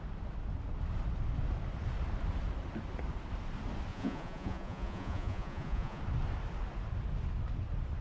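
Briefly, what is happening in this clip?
Wind buffeting the microphone over the steady rush of sea waves at the bow of a square-rigged brigantine under sail.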